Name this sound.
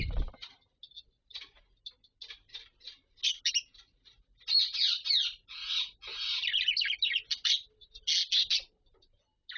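budgerigar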